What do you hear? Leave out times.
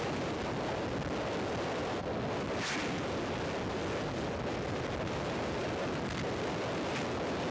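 Steady wind rush buffeting an action camera's microphone on a motorcycle moving at highway speed, with a few brief louder gusts now and then.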